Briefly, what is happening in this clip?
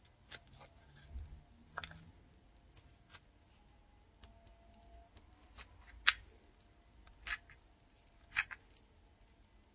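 Scattered faint clicks and light scrapes of small tools and parts being handled on an opened smartphone during disassembly, at irregular intervals.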